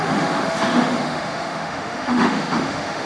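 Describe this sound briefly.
Grapple excavator's engine and hydraulics run with a steady drone and whine while it handles sheet-metal cooling-tower parts.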